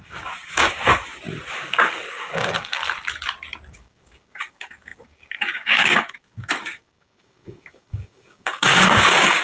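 Irregular rustling and crinkling of plastic packaging being handled, with two louder bursts, one about five and a half seconds in and a longer one about eight seconds in.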